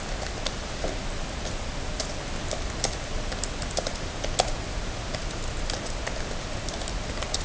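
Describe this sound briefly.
Typing on a computer keyboard: irregular keystroke clicks in short runs with small pauses between them.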